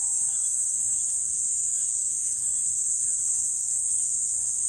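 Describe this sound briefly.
Steady high-pitched drone of insects, with many short bird chirps repeating over it and a faint low rumble underneath: an outdoor early-morning dawn chorus.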